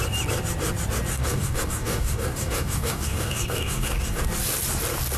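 Bee smoker's bellows pumped in rapid, even puffs, blowing air into the smouldering newspaper and jute to feed the fire oxygen. The puffs grow louder and hissier about four and a half seconds in.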